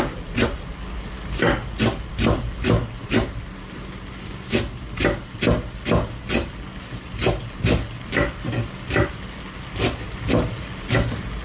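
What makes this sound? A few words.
spatula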